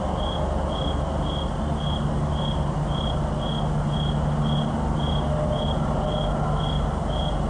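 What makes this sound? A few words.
cricket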